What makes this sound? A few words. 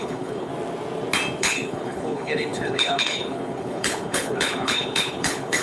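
hammer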